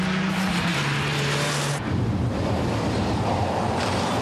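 Rally car engine running hard, its pitch dropping a step about a second in. An abrupt cut at about two seconds brings in another rally car's engine running at speed.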